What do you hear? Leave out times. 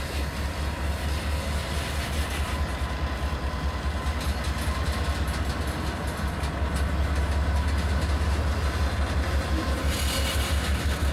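Norfolk Southern diesel locomotives working at low speed while shunting a freight train: a steady low engine throb, with the cars' wheels clattering over rail joints.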